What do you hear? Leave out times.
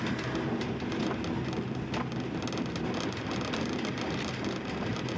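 Diesel railcar running along a branch line, heard from the driver's cab: steady engine and wheel-rolling noise with a few sharp clacks of the wheels over rail joints.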